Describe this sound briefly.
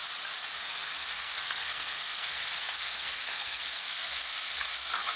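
Ground chili and spice paste sizzling steadily in hot oil in a wok.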